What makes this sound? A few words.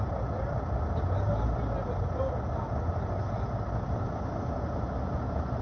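truck engine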